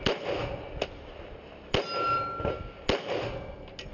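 Four pistol shots from a Beretta 92A1 9 mm, spaced a little over a second apart. A steel target rings briefly after the second shot.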